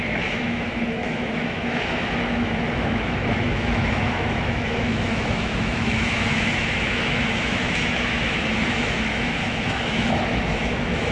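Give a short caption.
Steady rumbling ambience of an indoor ice rink during a hockey game, with a constant low hum running under it and a hissy scraping that swells now and then, as from skates on the ice.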